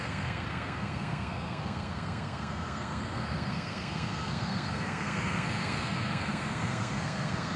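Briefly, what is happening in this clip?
The twin GE90 jet engines of a Boeing 777-300ER airliner on landing approach make a steady jet noise with a shifting, sweeping hiss up high.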